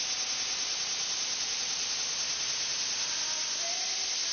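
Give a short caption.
Loud, steady static hiss that drowns the sound track, strongest in the high treble. Faint traces of a woman's singing voice show through it.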